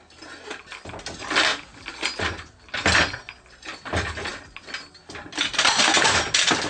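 A heavy Mercury 50 hp outboard motor being manhandled off a wooden stand: a string of metallic knocks, scrapes and rattles, then the loudest, longest clatter near the end as the motor comes down.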